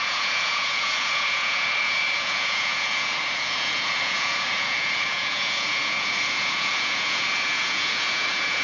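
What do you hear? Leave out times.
Airplane engines whining loudly.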